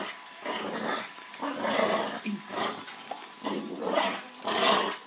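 Small long-haired dog growling in rough play while it bites and worries at a bare foot: a string of short, rough growls, about one a second.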